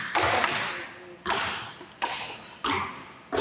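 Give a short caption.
Basketballs bouncing on a hardwood gym floor.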